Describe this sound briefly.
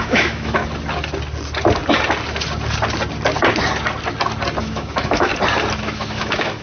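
A standing dead aspen being rocked back and forth by hand.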